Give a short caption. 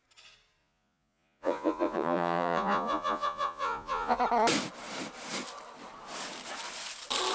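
Chickens in a coop clucking and calling, with drawn-out calls that bend in pitch.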